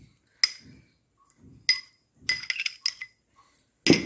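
Kitchen utensils clinking against a plate as chopped ingredients are tipped onto it: a series of short, ringing clinks, several in quick succession about two and a half seconds in and a louder one near the end.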